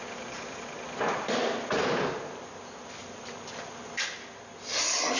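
A few sharp knocks and clunks of tools and parts being handled, the loudest about one and a half seconds in, then a brief scraping noise near the end.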